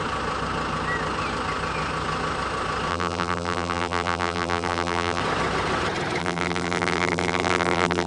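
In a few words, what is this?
electric motor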